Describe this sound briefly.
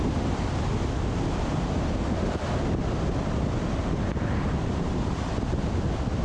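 Steady wind rushing over a roof-mounted action camera on a moving electric Tesla Model X, over a low, even rumble of tyres on the road.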